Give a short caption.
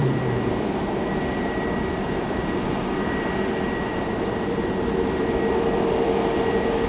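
Airliner engines running.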